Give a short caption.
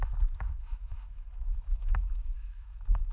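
Mountain bike descending a rough dirt trail, recorded on a GoPro. Wind buffets the microphone with a heavy rumble. Tyres run over dirt and rocks, and the chain and frame clatter in dense, irregular knocks.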